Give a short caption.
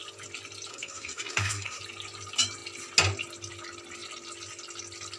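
Green chicken gravy simmering in a steel kadai, a faint steady watery hiss.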